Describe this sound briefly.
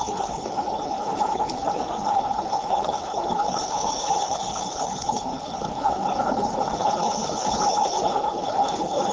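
Underwater ambient sound in a strong current, picked up by a camera in its housing.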